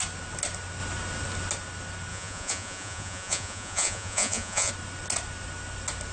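Scattered clicks from a computer keyboard and mouse, single irregular clicks with a quick cluster about four to five seconds in, over a faint steady hum.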